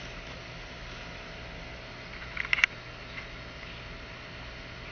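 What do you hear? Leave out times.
Steady low hum of aquarium equipment with a faint hiss.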